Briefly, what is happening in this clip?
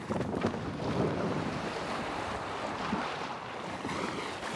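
Sea water rushing and splashing along a sailboat's hull as it sails, swelling and easing in surges, with wind gusting across the microphone.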